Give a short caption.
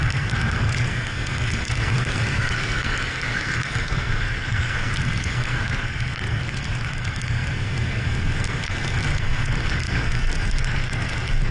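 Bicycle tyres hissing on rain-soaked pavement, with raindrops ticking against the camera and wind rumbling on the microphone.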